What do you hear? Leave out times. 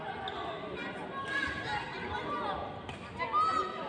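Indoor badminton rally: a few sharp racket hits on the shuttlecock and players' footsteps on the court, with people's voices throughout, echoing in a large hall.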